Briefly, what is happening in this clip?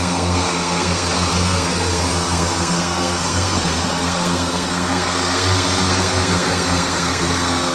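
The LIFT Hexa electric VTOL aircraft's 18 electric motors and propellers running steadily as it hovers.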